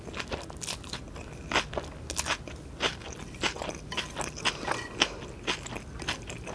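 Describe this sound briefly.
Close-miked chewing of Maggi goreng (fried instant noodles): steady chewing with many small, sharp crunches.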